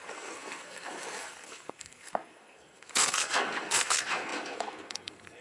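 Two loud shotgun shots from a Benelli Supernova pump-action shotgun, less than a second apart, about three seconds in.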